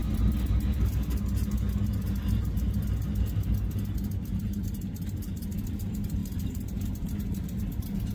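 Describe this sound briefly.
Two Great Lakes Central diesel locomotives rolling past at low speed, their engines a steady low rumble.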